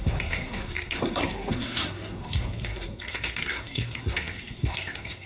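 Egg-coated chicken shami kababs shallow-frying in hot oil: a steady sizzle with many small crackles and pops.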